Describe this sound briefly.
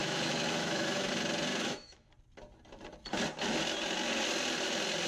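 Ryobi cordless drill running a step drill bit through the ammo can's steel lid to cut the speaker port hole.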